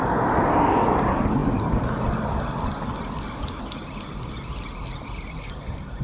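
A vehicle passing by: a broad rushing engine and traffic noise that swells to its loudest about half a second in, then fades away.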